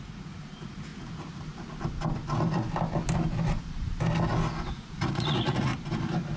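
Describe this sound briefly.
Touch-up paint pen dabbed and rubbed around the cut edge of a hole in sheet metal.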